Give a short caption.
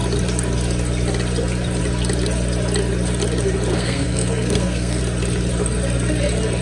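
Aquarium filtration running: a steady trickle and gurgle of moving water over a low, constant hum.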